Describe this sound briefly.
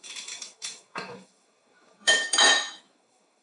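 Kitchen handling sounds: soft rustles and light taps as food is put into a plastic blender jar.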